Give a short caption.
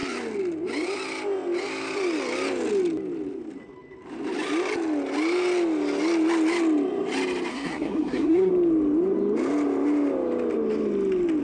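1/10-scale RC car's motor whining as it is driven, the pitch rising and falling over and over with the throttle.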